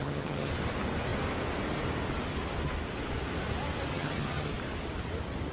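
Sea surf breaking and washing up the beach, with wind buffeting the microphone in a low, uneven rumble.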